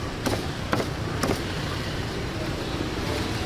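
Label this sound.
aluminium foil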